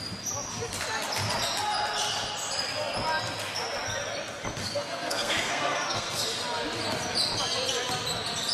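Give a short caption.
Live basketball game sounds in an echoing gym: a ball bouncing on the hardwood court, with players and spectators calling out throughout.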